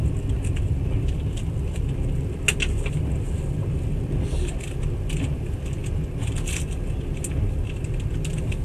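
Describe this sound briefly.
Passenger train running along the line, heard on board: a steady low rumble of the wheels on the rails with scattered clicks and rattles.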